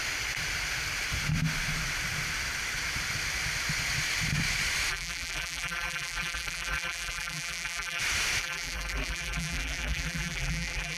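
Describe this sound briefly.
Small creek waterfall and its cascades rushing steadily over rock ledges, flowing strongly. A few short knocks and bumps sound over the water.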